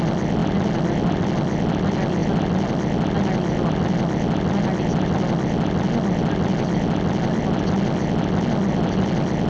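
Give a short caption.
A steady, unchanging droning noise with no breaks, heaviest in the low range: the masking sound track of a subliminal recording.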